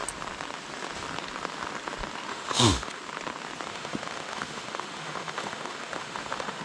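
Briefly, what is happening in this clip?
Steady rain falling on a lake.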